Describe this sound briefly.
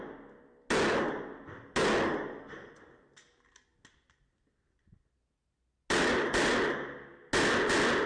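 Strings of pistol shots fired in rapid succession during an IPSC stage, each shot ringing out in the enclosed indoor range.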